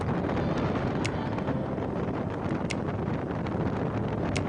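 Wind rushing over the microphone of a chest-mounted phone on a moving motorcycle, a steady noise that covers any engine sound. A faint high tick repeats about every second and a half.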